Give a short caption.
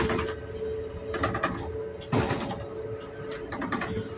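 Regional train running, heard from inside the carriage.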